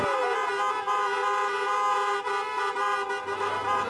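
Car horn held in one long, steady blast lasting over three seconds.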